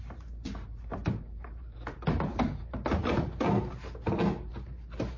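Plastic tail light housing knocking and scraping against the car body as it is pushed and wiggled into its opening. After about two seconds there is a flurry of knocks and clunks, the loudest near the end.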